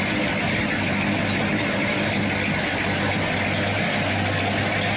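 Engine of a late-1930s Chevrolet coupe street rod running at low speed as the car rolls slowly past, a steady low rumble with no revving.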